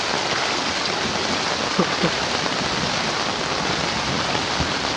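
Heavy tropical rain falling steadily, an even hiss with no pauses.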